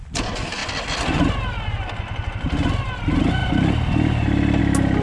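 A sidecar motorcycle's engine starts suddenly about half a second in, then runs and revs unevenly, with its pitch rising and falling.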